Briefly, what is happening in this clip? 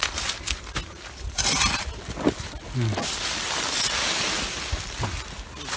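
Dry soil being poured from a metal scoop and pressed in by gloved hands around a pepper seedling set in black plastic mulch: irregular gritty scraping, pattering soil and crinkling of the plastic film.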